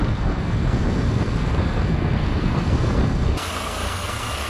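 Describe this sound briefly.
Wind buffeting the microphone with a heavy low rumble.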